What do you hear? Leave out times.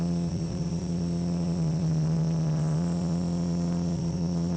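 Radio-controlled Super Cub model plane's motor and propeller droning at a steady pitch, picked up by a camera mounted on the airframe, with a high whine over the hum.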